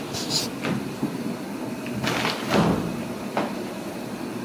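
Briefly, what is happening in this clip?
Scattered knocks and thumps from kittens scampering and bumping about on a hardwood floor.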